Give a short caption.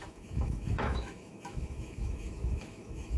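A slotted spatula scraping and knocking in a metal roasting tray and against a ceramic plate as roasted potatoes are scooped onto the plate: scattered scrapes and clinks.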